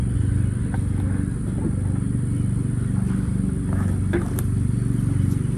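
A steady low hum with many overtones. Near the end comes a short dull knock as a wooden hive box is handled.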